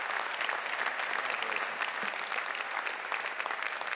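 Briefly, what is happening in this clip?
A large audience applauding: many hands clapping in a dense, steady patter.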